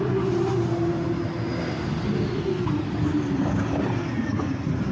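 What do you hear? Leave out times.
Racing engines of Formula 1 cars running around the circuit, heard as a continuous drone whose pitch rises and falls as the cars accelerate, brake and pass, with voices in the background.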